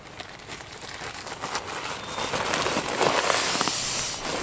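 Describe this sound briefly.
Nylon of a NEMO inflatable sleeping pad crinkling and rustling as it is handled and pushed into a tent, with a few light clicks.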